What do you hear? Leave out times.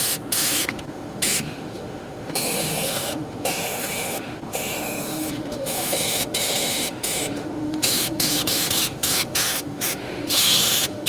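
Aerosol spray can with a straw nozzle hissing in a string of short bursts.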